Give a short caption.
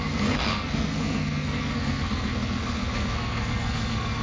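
Bugatti Veyron's quad-turbocharged W16 engine idling steadily.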